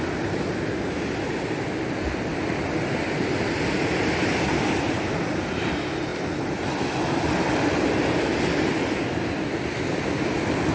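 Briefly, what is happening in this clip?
Steady rushing of sea surf and wind, swelling gently now and then.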